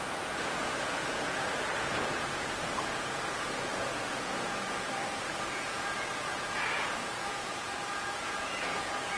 L'Aquila, Fontana Luminosa - 2017-05-29 12-Fontana Luminosa
29 May 2017, 16:34